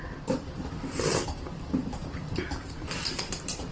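A short, quiet slurp of tea from a ceramic spoon about a second in, the taster drawing air in with the liquid, followed by a few faint light clicks near the end.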